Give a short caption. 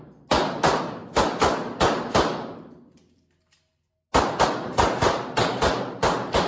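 Glock 26 9mm pistol firing rapid strings of shots, mostly in quick pairs, with short pauses between strings as the shooter moves to new positions. Each shot rings with a reverberant tail off the walls of the indoor range.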